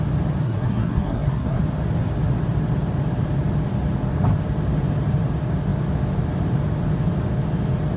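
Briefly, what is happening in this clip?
Seat Ibiza's 1.0-litre naturally aspirated three-cylinder engine held near 6,000 rpm in fifth gear at around 180–200 km/h, heard inside the cabin over a steady wash of wind and tyre noise.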